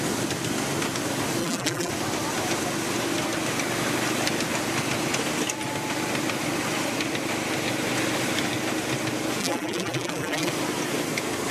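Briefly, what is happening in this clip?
Miniature railway train running along the track, heard from aboard a passenger car: a steady rumble and rattle of the wheels on the rails, with a steady low drone.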